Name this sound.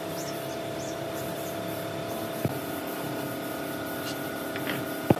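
chisel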